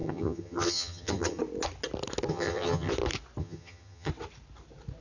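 Things being handled on a tabletop as a sheet of paper is laid down and pressed flat: a quick run of clicks, knocks and rustles, then one more knock a little after four seconds, and quieter after that.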